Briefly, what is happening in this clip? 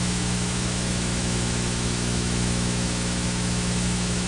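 Steady loud electrical hum with hiss: recording noise with no other sound in it.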